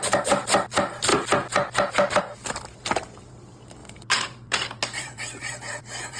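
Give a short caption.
Kitchen knife chopping fast and evenly on a wooden cutting board.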